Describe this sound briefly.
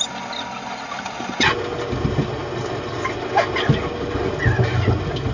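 Shower water running with a steady spraying hiss.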